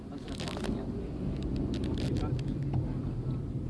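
Car engine and tyre noise heard from inside the cabin as the car moves slowly, a steady low hum with a few brief clicks and crackles.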